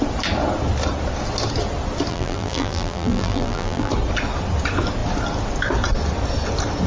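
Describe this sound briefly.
A person chewing food and eating by hand, with many scattered small clicks and wet mouth noises.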